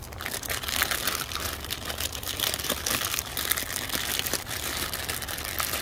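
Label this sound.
plastic bag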